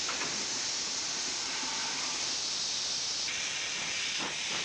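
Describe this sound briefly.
Steam locomotive passing with steam hissing steadily from its cylinder drain cocks.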